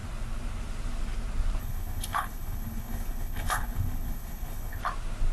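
Computer mouse clicks: three short, sharp clicks about a second and a half apart over faint room hum.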